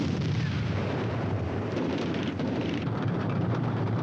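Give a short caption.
Battle noise laid over archival war film.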